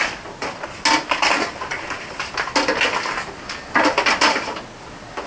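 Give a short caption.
Foam insulation sleeves on air-conditioner copper refrigerant pipes being handled and slid back over the pipes. They make soft, scattered rustling and scraping sounds.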